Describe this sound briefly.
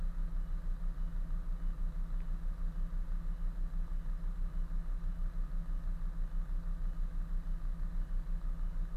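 Kenworth B-double prime mover's diesel engine idling steadily, the truck standing still.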